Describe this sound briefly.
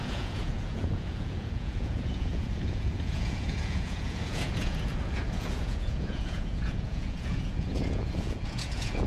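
Freight train wagons rolling past at speed, their wheels clattering over the rail joints with many sharp clicks over a heavy, steady rumble.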